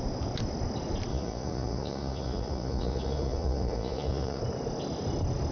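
Steady high-pitched insect trilling, like crickets, over a low rumble, with a faint short trill about halfway through.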